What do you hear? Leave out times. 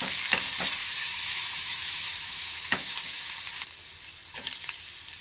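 Food sizzling in a hot frying pan while being stirred, with a spatula scraping and tapping against the pan. The sizzle grows loud and dies back several times.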